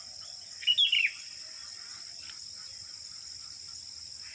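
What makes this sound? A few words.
bulbul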